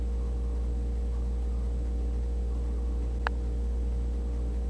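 A steady low hum with a stack of overtones and a faint hiss, and a single brief click about three seconds in.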